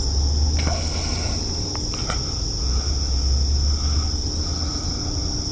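A steady, high-pitched insect chorus, with a low rumble beneath it and a few faint clicks.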